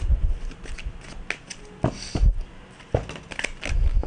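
A tarot deck being shuffled by hand: irregular crisp rustles and snaps of the cards, mixed with a few dull low thumps.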